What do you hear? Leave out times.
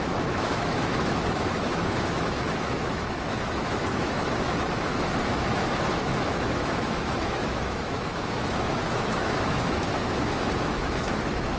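Steady rainfall from a thunderstorm: a dense, even hiss of rain, rising and easing slightly in waves, with no distinct thunderclap.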